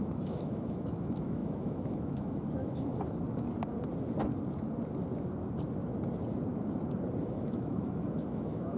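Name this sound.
outdoor ambience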